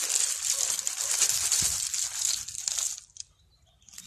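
In-shell pistachios pouring from a plastic snack bag onto a flat wooden woomera: a dense rattle of shells on wood with the bag crinkling, tailing off about three seconds in.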